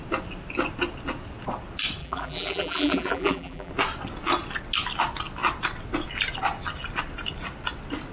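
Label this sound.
chewing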